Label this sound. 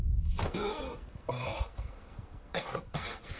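coughing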